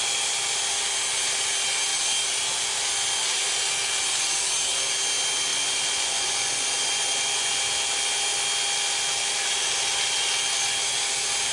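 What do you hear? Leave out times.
Oster Classic 76 electric hair clippers running steadily, a constant motor hum with a high buzz over it, cutting hair clipper-over-comb.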